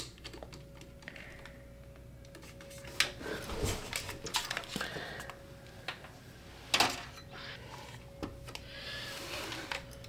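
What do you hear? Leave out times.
Hands working inside an open desktop PC case while freeing the all-in-one liquid CPU cooler and its cables: scattered clicks and taps of parts and connectors being handled.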